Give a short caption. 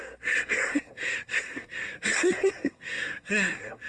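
A person panting in quick breathy huffs.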